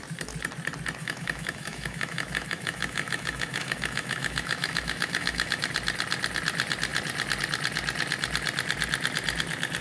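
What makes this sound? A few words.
steam engine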